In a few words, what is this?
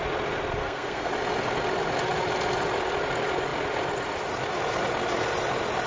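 lathe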